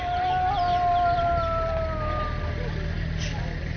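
A rooster crowing once: one long held call that sags slightly in pitch and fades out after about three seconds, over the low murmur of a crowd.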